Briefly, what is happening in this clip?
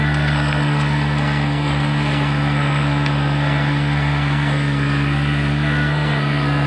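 John Deere 755 compact tractor's three-cylinder diesel engine running under load while the tractor works the road with a rear implement.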